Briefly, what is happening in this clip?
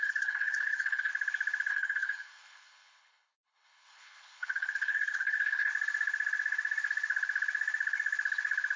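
Crested barbet calling.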